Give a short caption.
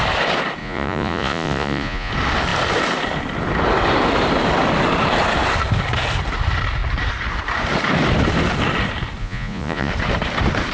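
Skis carving down a groomed piste.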